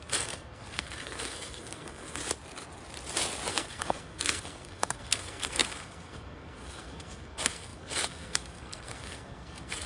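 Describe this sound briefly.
Footsteps crunching through dry fallen leaves on a forest floor, in irregular sharp steps.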